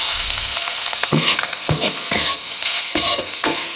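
Food sizzling in hot oil in a wok, with a spatula knocking and scraping against the pan several times.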